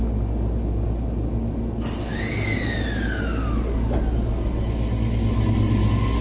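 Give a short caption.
Tobu 60000 series electric train rolling slowly past with a steady low rumble.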